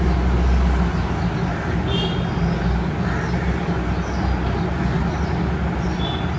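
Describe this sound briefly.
Steady low background rumble.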